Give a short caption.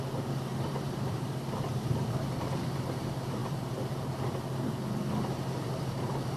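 Box truck engine and road noise heard from inside the cab while driving on a wet road at moderate speed.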